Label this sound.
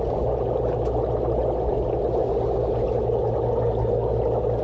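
drill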